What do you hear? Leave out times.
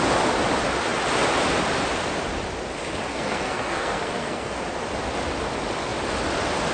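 Small sea waves breaking and washing up a sandy beach.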